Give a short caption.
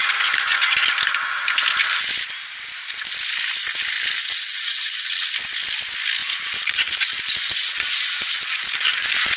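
Hands rubbing and scraping at a car brake disc and hub mounted on a shock absorber, making a scratchy, hissing noise.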